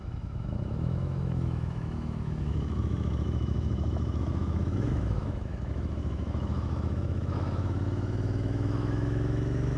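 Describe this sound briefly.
Royal Enfield Interceptor 650's parallel-twin engine pulling away and accelerating through the gears: the revs climb, drop at each upshift and climb again.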